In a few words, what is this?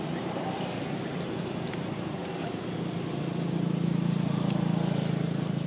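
vehicle engine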